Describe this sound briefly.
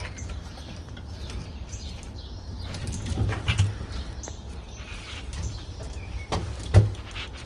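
Gray squirrels cracking and gnawing nuts and moving about on a wooden platform: scattered small clicks and scrapes.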